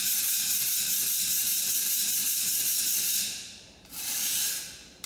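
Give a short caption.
Record No. 4 plane iron being rubbed back and forth freehand on an oiled Norton Crystolon silicon-carbide oil stone. The steel makes a continuous gritty scraping hiss on the abrasive.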